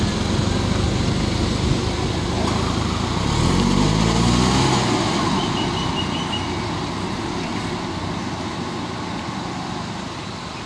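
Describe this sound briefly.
Car engine idling steadily, with a few sharp knocks.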